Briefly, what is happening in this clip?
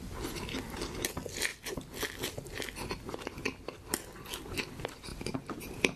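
Close-miked eating of coconut-coated marshmallow Sno Ball snack cakes: bites and steady soft, sticky chewing with wet mouth clicks.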